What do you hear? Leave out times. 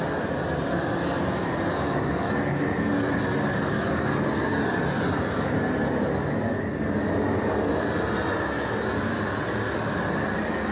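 Gas-fed flame torch burning steadily, a continuous rushing noise with no breaks.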